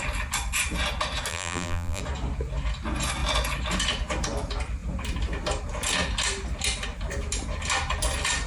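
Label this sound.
Allen key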